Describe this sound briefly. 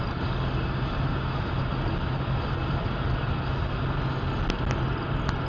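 Steady road noise inside a moving car at highway speed: tyre rush on wet pavement over a low, even engine drone.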